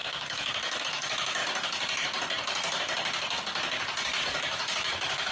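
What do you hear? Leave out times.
Homemade spinning magnet machine, driven by small DC electric motors through gears, running with a fast, steady metallic clatter and rattle.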